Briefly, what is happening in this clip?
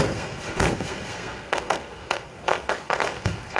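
Aerial fireworks shells bursting overhead: a series of sharp bangs, some coming in quick runs of smaller pops.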